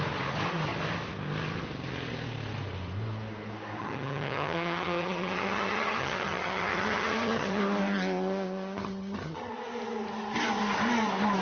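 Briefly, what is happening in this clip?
Rally cars driven hard on a tarmac stage, engines revving up and dropping back through gear changes as each car accelerates and brakes past.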